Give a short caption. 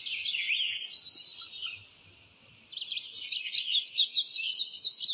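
Indigo bunting singing.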